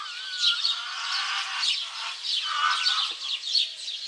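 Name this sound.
car; birds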